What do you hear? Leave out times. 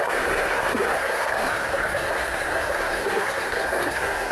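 Shallow creek water running steadily over rocks, with a few brief small splashes.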